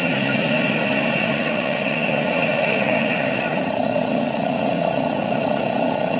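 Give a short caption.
Twin radial piston engines of a Beech AT-11 aircraft running, a steady engine drone with a low hum whose pitch shifts slightly.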